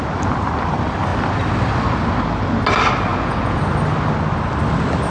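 City street ambience with a steady hum of distant traffic. About two and a half seconds in come two sharp clacks in quick succession.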